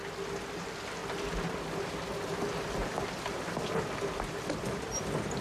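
Steady rain falling outside, with a few sharp soft knocks scattered through the middle.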